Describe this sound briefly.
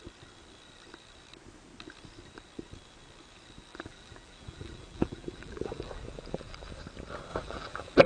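Muffled underwater sound picked up by a camera in its waterproof housing.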